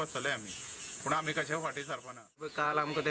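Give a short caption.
Men speaking.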